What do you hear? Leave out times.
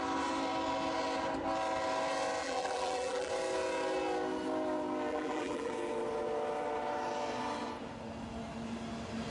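Freight locomotive air horn sounding two long blasts.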